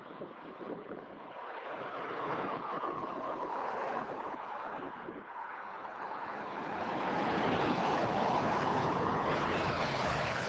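Airbus A330-200F freighter's Rolls-Royce Trent 700 turbofans at taxi power: a steady jet roar and whine that grows louder about halfway through as the aircraft turns.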